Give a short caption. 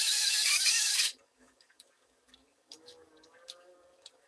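Small handheld rotary tool with a brass wire brush, spinning against a rusty chisel, its whine wavering as it bears on the steel.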